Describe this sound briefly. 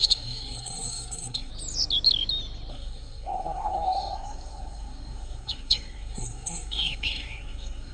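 Wild birds singing and calling.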